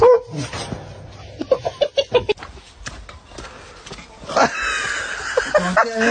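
A run of short, repeated pitched calls, about four a second, starting about four seconds in, after a few scattered calls earlier.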